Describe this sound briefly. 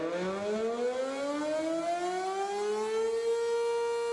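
Sentry 15V1T single-tone rotating tornado siren sounding the attack signal in a routine test.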